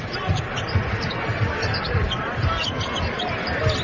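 A basketball being dribbled on a hardwood court, repeated low thumps, with short sneaker squeaks and arena crowd noise behind.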